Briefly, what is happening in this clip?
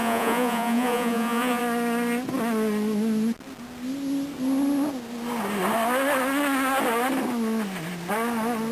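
Renault Clio Maxi Kit Car rally car's four-cylinder engine running hard at high revs. Its pitch dips briefly several times and climbs straight back.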